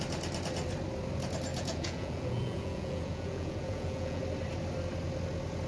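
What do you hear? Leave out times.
JCB 3DX backhoe loader's diesel engine running steadily while the backhoe digs.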